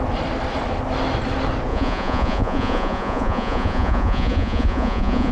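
Radio-controlled car running steadily along a trail: a constant electric-motor whine over rough tyre and wind noise. The low rumble grows louder about three and a half seconds in.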